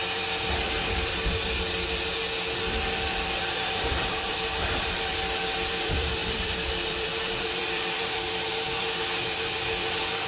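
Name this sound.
CNC lathe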